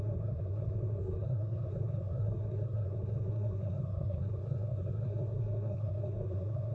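2005 LLY Duramax 6.6 L V8 turbodiesel running at a steady high idle while it warms up after a cold start, heard out of its bed-mounted exhaust stack.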